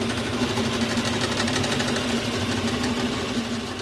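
Small metal lathe running under cut, turning a metal bar supported in a steady rest: a steady motor hum under a fast, dense crackle of cutting as chips come off the work.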